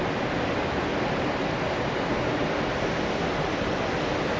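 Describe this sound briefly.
Steady rushing ambience on the open deck of a cruise ship under way, with a faint low hum underneath.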